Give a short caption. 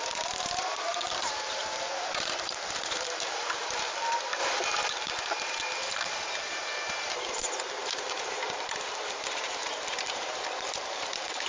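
Metal tools and parts clinking and rattling during hands-on work in an engine bay.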